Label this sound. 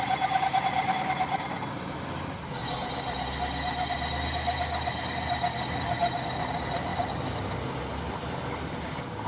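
lathe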